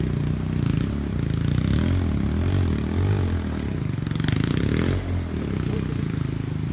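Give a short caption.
Kawasaki KLX trail bike's single-cylinder engine running steadily, with sharp knocks and scraping as it works over loose rocks.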